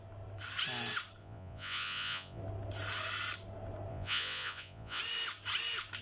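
Makita TD170 cordless brushless impact driver run free in reverse with seven short trigger pulls, about one a second. Each pull is a brief whine that drops away as the trigger is let go.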